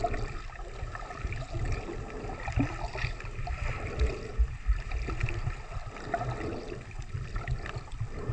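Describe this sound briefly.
Water gurgling and sloshing around a camera held in shallow sea water, a steady wash of noise broken by many small irregular gurgles.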